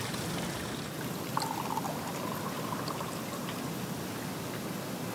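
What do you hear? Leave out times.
Tea being poured in a thin steady stream into small pear-shaped glass tea glasses, with a few faint clicks.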